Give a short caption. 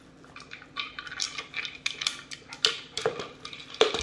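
Bichon Frise puppies working treat-dispensing toys: a treat ball nosed and rolled so its treats rattle, and chewing and mouthing on a broccoli-shaped treat toy.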